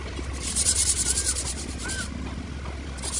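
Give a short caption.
Rapid, hissy metal scraping as a drum-brake shoe is worked against the brake backing plate.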